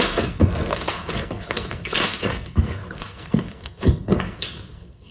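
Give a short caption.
Hands kneading, pressing and stretching a large lump of thick slime, making sticky squishing and quick crackling pops.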